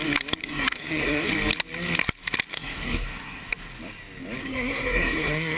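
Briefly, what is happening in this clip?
2013 KTM 250 SX two-stroke motocross engine on the move, revving up and down as the throttle is worked.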